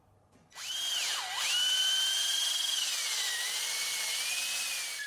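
Cordless drill spinning a rod reamer inside a rod grip to open up its bore. The motor whine starts about half a second in and dips sharply in pitch almost at once before recovering. It then holds steady, drops lower and wavers as the reamer works, and stops near the end.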